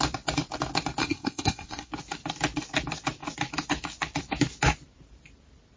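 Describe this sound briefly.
A screwdriver turning screws in the metal gear housing of a Milwaukee M18 circular saw: fast runs of metal ticking and scraping, pausing briefly between screws.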